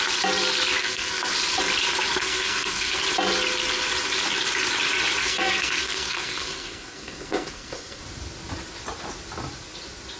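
Sliced onions sizzling in hot sunflower oil in a stainless steel pot as they are stirred with a spoon, which knocks against the pot with a ringing clank three times. About six seconds in, the sizzle drops to a fainter hiss.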